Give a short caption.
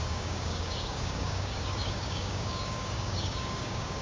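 Outdoor ambience.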